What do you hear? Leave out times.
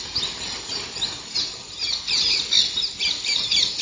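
Rain gun sprinkler spraying a jet of water with a steady hiss, while birds call.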